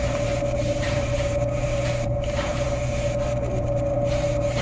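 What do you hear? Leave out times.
A steady electrical appliance hum, a low drone with a thin constant whine over it, under a few faint clicks of someone handling and eating food.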